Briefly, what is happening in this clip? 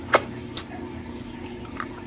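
Sparse soft clicks and crackles of shrimp and snow crab shells being peeled and picked apart by hand, with chewing, over a faint steady low hum.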